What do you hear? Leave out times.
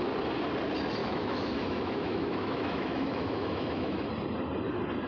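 Freight cars rolling past close by (gondolas, a tank car, covered hoppers): a loud, steady roar of steel wheels on the rails.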